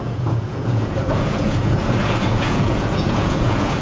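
Tram running on its rails, heard from inside the car: a steady low rumble of wheels and motors, with clattering and rattling growing louder from about a second in as it rolls over the curved track and crossings of a junction.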